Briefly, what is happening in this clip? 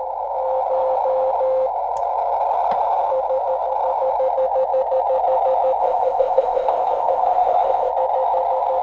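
Morse code (CW) tone from a hand-keyed Super RockMite QRP transceiver, heard over steady receiver hiss.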